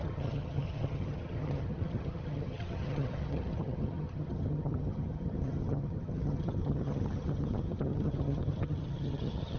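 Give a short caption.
Wind buffeting the microphone: a steady, loud rumble with no break, over faint steady hums.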